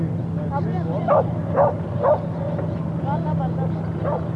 Nida, Lithuania - End of the middle peer
Recordist: Anita Černá.
Description: Recorded at the end of the peer on a sunny day. People on a boat talking, dog barking, water, birds and the sound of a boat floating. Recorded with ZOOM H2N Handy Recorder.